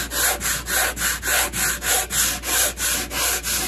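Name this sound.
sandpaper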